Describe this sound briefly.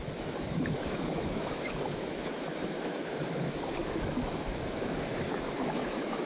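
Steady rush of creek water running over shallow riffles, mixed with wind on the microphone.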